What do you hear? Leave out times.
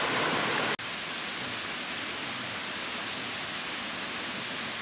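Rushing water of a small waterfall cascading over rocks in a forest stream, a steady, even rush.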